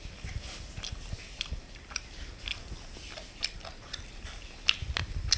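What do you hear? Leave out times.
Light, irregular crackles and clicks of crisp kanom krok crust breaking as fingers pull the coconut puddings apart.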